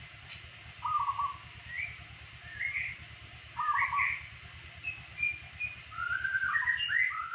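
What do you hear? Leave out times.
Zebra dove (perkutut) calling.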